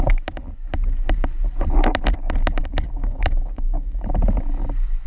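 Windsurf board planing over choppy water: chop slapping the board in many quick, irregular knocks and spray hissing, with wind buffeting the sail-mounted GoPro's microphone as a constant low rumble.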